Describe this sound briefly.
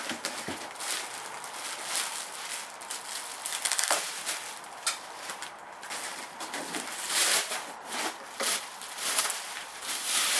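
Plastic film wrapping crinkling and rustling in irregular bursts as it is pulled off a running board, with sharper crackles.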